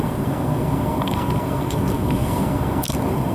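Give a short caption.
Cat eating from a dish: sparse, scattered crunching clicks, a dozen or so spread out, over a faint steady high hum.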